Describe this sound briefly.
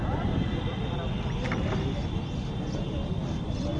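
Indistinct voices talking at a distance over a steady low rumble of wind noise.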